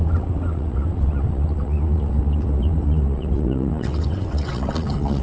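Wind rumbling on the microphone. A bird calls in a run of short notes in the first half, and a patter of clicks and rustles comes near the end.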